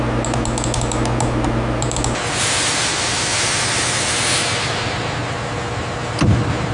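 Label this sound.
computer keyboard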